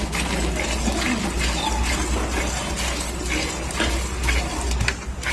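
Milk squirting in repeated short jets into a steel bucket as a Murrah buffalo is milked by hand.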